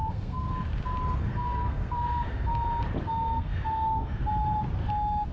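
Paragliding variometer beeping in short tones about twice a second, the pitch wandering slightly: its climb tone, the sign of flying in rising air. Heavy wind rumble on the microphone from the airflow in flight.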